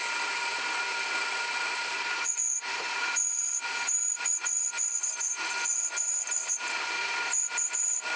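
Myford lathe running while a hand-ground 1/16-inch grooving tool cuts a piston-ring groove in a cast piston: a steady machine whine under a rough, crackling cutting hiss that eases off briefly a couple of times as the tool is fed in.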